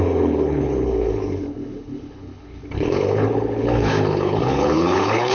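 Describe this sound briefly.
Volkswagen Golf 6 1.4 turbo four-cylinder engine through a modified valved exhaust (catalytic converter removed, flame arrestor fitted, straight pipe in place of the resonator, dual stainless tip), revved from idle.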